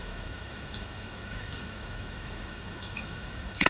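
Computer mouse clicking: a few faint clicks, then a loud double click near the end.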